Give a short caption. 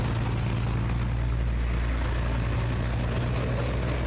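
Steady low hum of a motor vehicle's engine running nearby over a broad hiss of outdoor noise.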